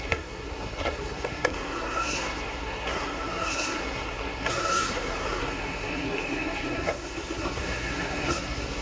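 Heavy diesel engine, most likely the bus's, running steadily at idle, with short high-pitched tones coming and going over it and a few clicks.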